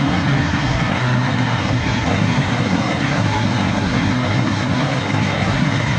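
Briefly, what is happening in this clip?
Caterpillar D10R crawler dozer and Caterpillar 631E wheel tractor-scraper diesel engines running hard together as the dozer push-loads the scraper. A steady heavy engine drone with a thin high whine over it.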